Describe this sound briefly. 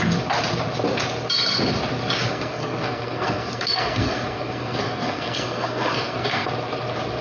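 Kitchen handling noises: spinach leaves rustling and being dropped from a plastic bag into a pot, with irregular clicks and knocks of things being handled.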